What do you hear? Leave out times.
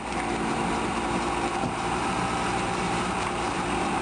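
Small gasoline engine of a hydraulic rescue-tool power unit running steadily, driving the pump for the spreader hoses, its note shifting now and then.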